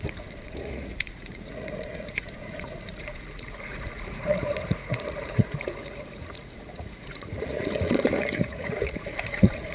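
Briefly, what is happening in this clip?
Muffled underwater ambience picked up by a GoPro below the surface: a faint, even water noise with soft gurgles and a few sharp clicks.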